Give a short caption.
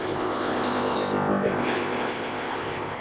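A Boeing 777-300ER's GE90 jet engines passing low overhead on final approach.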